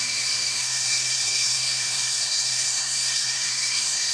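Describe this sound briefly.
Micro electric RC helicopter flying indoors.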